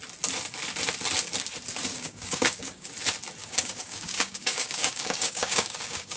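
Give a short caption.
Plastic film and bubble-wrap packaging crinkling and crackling as it is cut with scissors and pulled open by hand, a continuous run of small crackles.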